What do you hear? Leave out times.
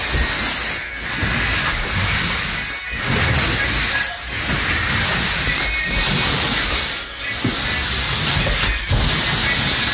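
Paint roller on an extension pole rolling paint across a ceiling.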